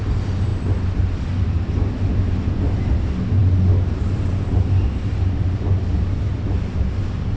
Ostrava-Mariánské Hory a Hulváky, Česká republika - Pod ten most
Under the railway bridge.